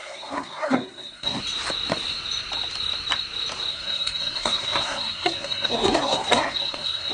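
Crickets chirping in a steady pulsing trill that comes in about a second in. Over it are scattered clicks and knocks of equipment being handled, as a portable power station is set down and cables are plugged in.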